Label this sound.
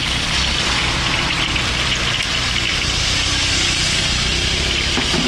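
deep frying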